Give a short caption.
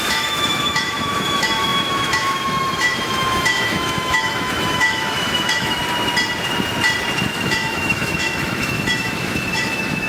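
Alco S2 diesel switcher No. 102 running with its train, a continuous rumble under a high whine that drifts slowly in pitch.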